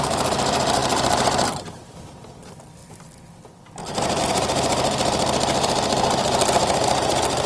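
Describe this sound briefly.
Electric household sewing machine stitching along the top edge of a fabric organiser pocket, in three steady runs with short pauses between.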